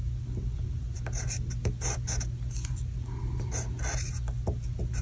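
A pencil writing on a paper worksheet: several short scratching strokes in small groups, over a steady low hum.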